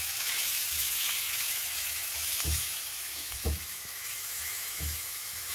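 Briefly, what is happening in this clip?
Browned onions frying in oil in a pan, sizzling steadily while being stirred with a spatula.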